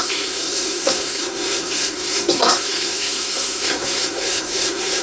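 Metal ladle scraping and stirring in a wok during stir-frying over a high gas flame, with the food sizzling; the ladle strikes the wok sharply three times, about a third of a second, a second and a half, and two and a half seconds in.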